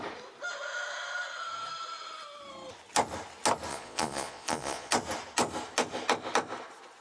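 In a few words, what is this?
hammer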